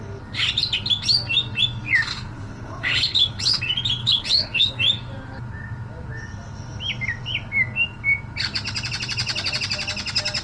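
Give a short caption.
Caged male greater green leafbird (cucak ijo) singing loudly.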